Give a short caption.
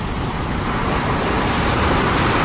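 Ocean surf breaking and washing toward the shore.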